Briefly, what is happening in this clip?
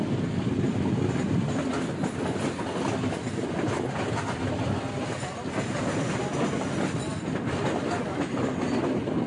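Passenger train carriages running at speed, heard from a carriage window: a steady rumble of wheels on rail with a clickety-clack over the rail joints.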